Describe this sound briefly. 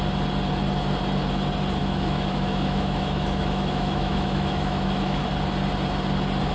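Steady low mechanical hum with a faint higher whine over light hiss: constant background room noise.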